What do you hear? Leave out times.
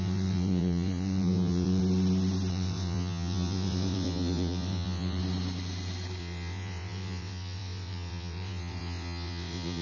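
Chicago Electric dual-action polisher running with a foam pad on car paint during machine polishing. Its motor gives a steady hum that swells and eases slightly as the pad is worked across the panel.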